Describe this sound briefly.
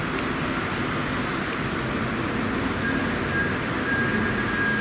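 Steady outdoor background hiss with no distinct events.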